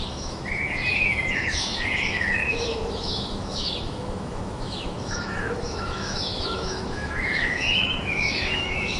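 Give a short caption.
Birdsong.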